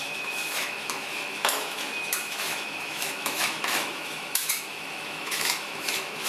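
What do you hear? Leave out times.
Metal spatulas clinking and scraping on the stainless-steel cold plate of a rolled ice cream machine, in quick irregular strokes, as the ice cream mix is chopped and spread thin. A steady high whine runs underneath.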